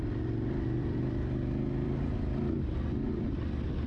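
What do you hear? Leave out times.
Adventure motorcycle engine running steadily at low road speed under light throttle, its pitch rising and falling a little as the rider eases on and off.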